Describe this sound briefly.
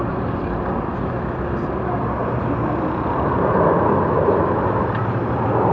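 Outdoor city ambience: steady traffic noise with faint, indistinct voices.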